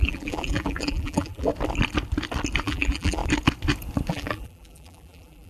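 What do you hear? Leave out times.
Close-miked wet chewing of a mouthful of braised kimchi and pork belly (kimchi-jjim).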